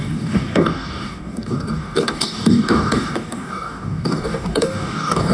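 Scattered clicks and knocks as a cooling-system pressure tester's bayonet adapter is handled and fitted onto a coolant expansion tank's filler neck. The loudest is a quick cluster of sharp clicks about one and a half to two and a half seconds in.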